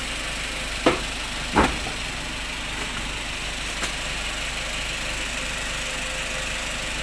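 Daihatsu Gran Max engine idling steadily. Two short knocks, about a second in and just under two seconds in, come from the air filter and its housing being handled.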